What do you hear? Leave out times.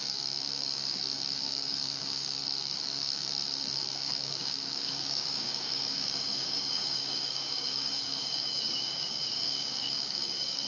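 A steady high-pitched buzzing drone, insect-like, with a faint low hum beneath it; it holds the same level throughout.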